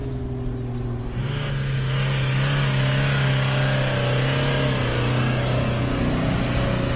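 Toyota Hilux pickup's engine pulling steadily under load as it climbs a soft, rutted sand dune slope: a steady drone. The engine note shifts about one and a half seconds in.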